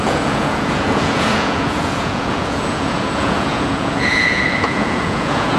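Car assembly-line machinery running: a steady industrial rumble and hiss, with a brief high squeal about four seconds in.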